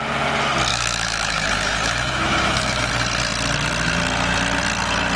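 Heavy diesel engines of a crawler excavator and a ten-wheel dump truck running steadily, with the engine pitch rising and falling in the middle as they work to free the truck stuck in sand.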